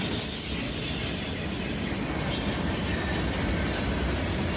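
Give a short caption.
Freight train cars — mostly tank cars — rolling past on a curve with a steady rumble.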